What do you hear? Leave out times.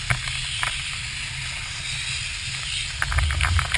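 Skis scraping and hissing over snow on a downhill run, with wind rumbling on the microphone and scattered clicks and crunches.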